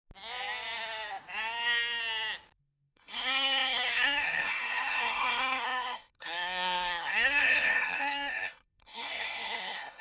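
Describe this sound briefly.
Lambs bleating.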